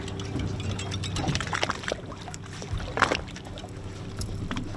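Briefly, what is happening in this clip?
Boat engine idling as a steady low hum, with water splashing and slapping alongside the hull and a few sharp splashes or knocks.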